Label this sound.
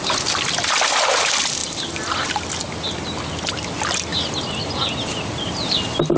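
fishing net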